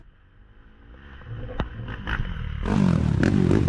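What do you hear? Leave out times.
Racing ATV engines revving hard, the pitch rising and falling with throttle and gear changes, as quads ride along a muddy trail. Two separate loud passes.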